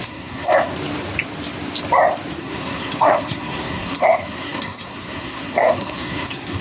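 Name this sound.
dog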